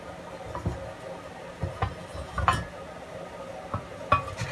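Chopsticks tapping and clicking against a glass bowl of melted candle wax as they fish for the old wick: a few faint, separate clicks.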